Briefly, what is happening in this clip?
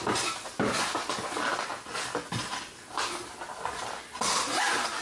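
Cardboard Loot Crate box being handled and turned inside out: flaps rustling, scraping and knocking in an irregular run.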